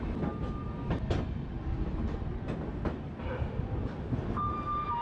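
Swatantrata Senani Express coaches rolling along a platform, heard from the open coach door: a steady rumble of wheels on rail with irregular clacks over the joints. A brief high tone sounds about half a second in, and two short high tones, the second a step lower, come near the end.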